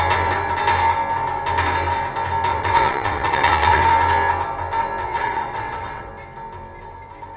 Chorillo Miraflores Valley, wind 35km/h, (ZOOM F1, stereo contact mice on fence)
The Miraflores Valley was one of the most important lithic sources of raw materials (tuff and silicified tuff) for the production of stone tools at the Isla Grande de Tierra del Fuego region. Recent archaeological research showed that the materials were transported up to 320 km away and also off shore. These rocks were recorded in archeological contexts of several small islands in the Strait ofMagellan and on the coasts of continental Patagonia, suggesting some level of interaction between terrestrial and maritime
hunter-gatherers dating back 4000-3000 years.
Región de Magallanes y de la Antártica Chilena, Chile